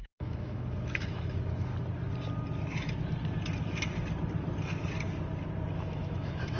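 A long-handled bristle brush scraping over a pig's hide, with a steady low rumble underneath.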